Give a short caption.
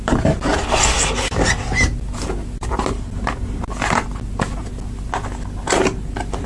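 Cardboard packaging and paper wrapping being handled: rustling and crinkling as a small white device is unpacked and unwrapped, with scattered sharp taps and knocks of box parts, a cable and the device being set down on a table.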